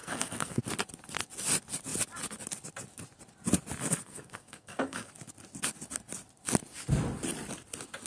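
Footsteps crunching and scraping over broken concrete rubble and dirt, in irregular clicks and crunches, with a low thud about seven seconds in.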